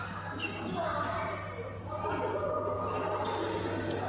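People talking in an echoing badminton hall, with a few sharp knocks of rackets hitting shuttlecocks scattered through it.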